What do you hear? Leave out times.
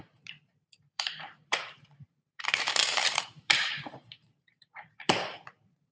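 A man's breathy, stifled laughter: a string of sudden, hissing bursts of breath with short gaps between them, the first two short and sharp.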